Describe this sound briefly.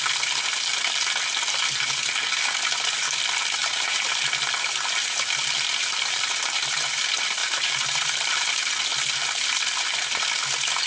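Pork fat sizzling and crackling steadily in a hot pan as it renders down into lard.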